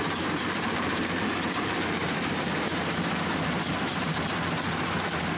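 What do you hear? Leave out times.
Tracked rice combine harvesters running steadily as they harvest in a wet paddy field: a loud, even engine drone that does not let up.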